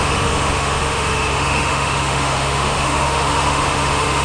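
Diesel engines of a Daewoo 75V compact excavator and a Bobcat T180 tracked skid-steer loader running together in a steady, even drone.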